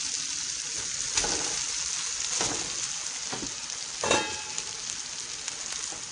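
Vegetables sizzling in ghee in a nonstick wok as cooked rice is tipped in and turned with a wooden spatula: a steady frying hiss with a few soft knocks and scrapes. The loudest is a short ringing clink about four seconds in.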